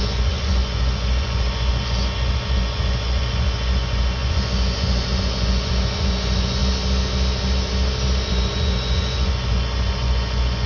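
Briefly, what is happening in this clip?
A few sharp clicks.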